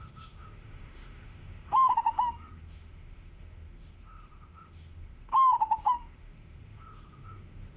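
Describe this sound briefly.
Zebra dove (perkutut) cooing.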